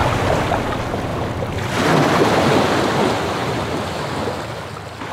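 Soft water soundscape, a steady rushing like surf or a stream, that swells about one and a half seconds in and then fades out.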